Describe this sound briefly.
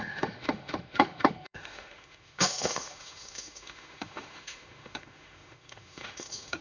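Knives chopping red chilies on wooden chopping blocks.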